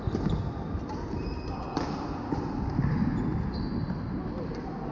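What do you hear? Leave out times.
Badminton play in a large, echoing sports hall: scattered sharp racket hits on the shuttlecock and many short, high squeaks of court shoes on the wooden floor, over a steady murmur of voices.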